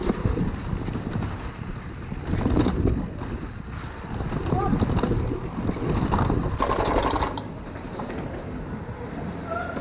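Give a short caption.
Downhill mountain bike rattling and clattering over cobblestones and rough paving at speed, with wind rumbling on the camera's microphone.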